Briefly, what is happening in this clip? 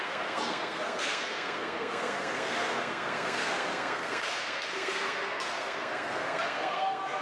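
Ice hockey game sounds in a rink: a steady hubbub of crowd and player voices, broken by scattered sharp knocks and thuds of sticks, puck and bodies against the boards.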